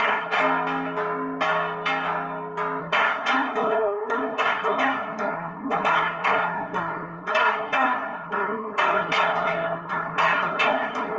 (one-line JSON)
{"title": "Calle 2 Nte., Centro, Cholula, Pue., Mexique - Cholula - Sanctuaire de la Vierge", "date": "2021-11-12 13:30:00", "description": "Cholula\nSantuario de la Virgen de los remedios\ncloches en volée manuelle.", "latitude": "19.06", "longitude": "-98.30", "altitude": "2153", "timezone": "America/Mexico_City"}